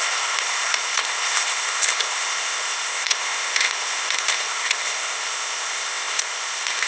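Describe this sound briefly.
Hand tap cutting threads into an aluminium brake-rotor adapter: irregular sharp clicks and ticks as the tap is turned, over a steady hiss.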